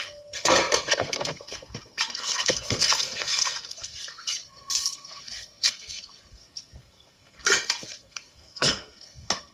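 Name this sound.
water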